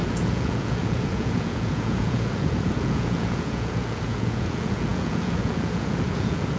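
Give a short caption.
Steady low hum and hiss of room background noise, with a few faint clicks.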